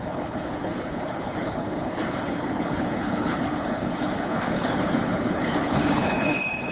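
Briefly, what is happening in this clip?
British Rail Class 47 diesel locomotive (Sulzer V12 engine) approaching and passing with a freight train of hopper wagons, growing steadily louder.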